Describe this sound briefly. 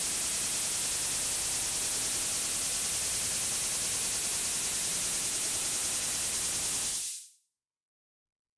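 Loud steady static hiss in the sound feed, strongest in the high treble.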